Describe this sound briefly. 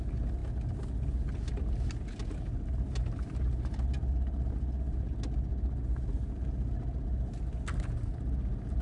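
Off-road vehicle's engine running at low speed with a steady low rumble as it crawls over a rough dirt trail, with scattered clicks and knocks throughout.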